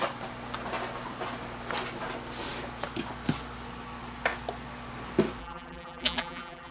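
Plastic packaging of a box of cherry tomatoes crinkling and clicking in irregular short bursts as a cat paws and noses at it, over a faint steady hum.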